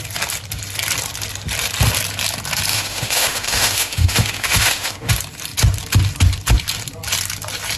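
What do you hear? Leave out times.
Clear plastic wrap crinkling and rustling as a roll of minced pork is wrapped and rolled in it by gloved hands.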